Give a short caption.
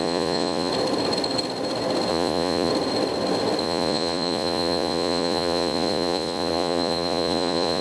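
English Electric Class 20 diesel locomotive 20188 running at speed, its turbocharged eight-cylinder engine working steadily under load over continuous wheel and rail noise. A high, thin whistle drifts slowly up and down in pitch over the engine.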